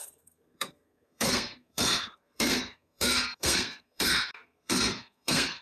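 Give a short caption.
Hammer blows on a lug nut threaded over an old wheel stud, driving the stud out of a 2005 Pontiac GTO's rear hub flange.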